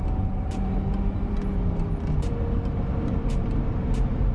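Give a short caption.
In-cabin sound of a 1989 Lotus Esprit Turbo on the move: a steady engine note over road rumble.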